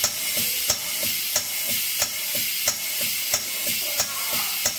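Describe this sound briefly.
AX-YDA automatic injection machine running as its plunger rod travels.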